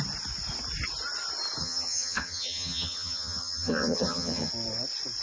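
A chorus of insects droning steadily at a high pitch, with people's voices briefly about three and a half seconds in.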